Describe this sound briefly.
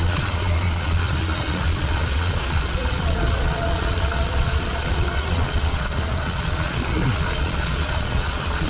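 Steady outdoor noise: wind rumbling on the microphone over the wash of calm sea against shore rocks, with faint voices in the background.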